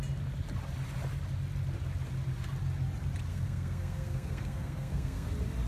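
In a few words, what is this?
boat engine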